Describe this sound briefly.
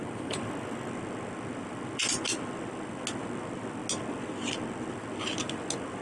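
Stainless steel folding camping multi-tool being handled, its tools clicking as they are pulled out and snapped into place: scattered light clicks.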